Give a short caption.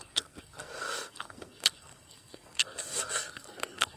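Close-up eating sounds of a person chewing and sucking on boiled crab pieces with rice: wet mouth clicks and smacks scattered throughout.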